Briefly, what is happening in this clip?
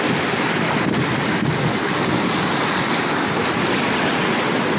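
Waves splashing and washing in from choppy open water, mixed with wind buffeting the microphone.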